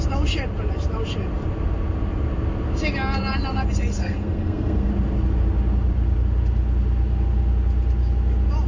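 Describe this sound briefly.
Steady low drone of a semi-truck's engine and road noise heard inside the cab while driving, with short stretches of talking over it now and then.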